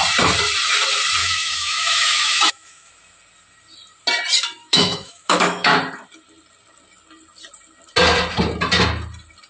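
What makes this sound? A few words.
sizzling food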